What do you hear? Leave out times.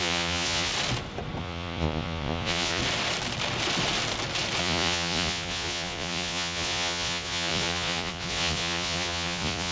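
Heavy thunderstorm rain pelting a moving car's windshield and roof, with road noise underneath.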